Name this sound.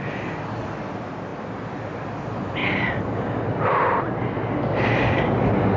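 breathing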